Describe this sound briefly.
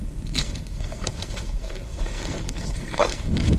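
Hands rummaging through a nylon camo backpack: irregular rustling and small clicks as the fabric and the gear inside shift.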